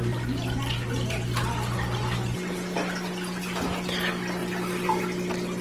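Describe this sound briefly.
Saltwater aquarium water splashing and dripping lightly as a hand works in the tank, over a steady low hum.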